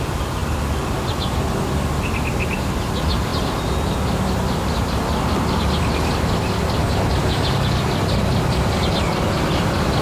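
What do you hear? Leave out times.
Outdoor rural ambience: scattered short, high bird chirps over a steady low background hum.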